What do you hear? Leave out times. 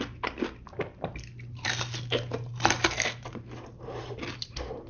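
Close-miked chewing and crunching of a solid chocolate bar: a dense run of rapid crunchy clicks.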